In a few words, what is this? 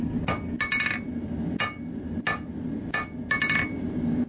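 hammer on anvil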